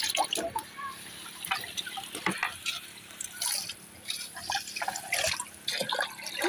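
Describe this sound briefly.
Water splashing and dripping in short, irregular bursts as fish are worked free of a wet gill net at the water's surface.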